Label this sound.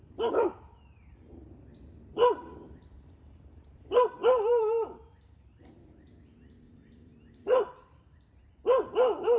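dog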